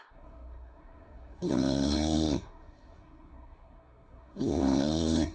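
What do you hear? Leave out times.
Cat snoring in its sleep.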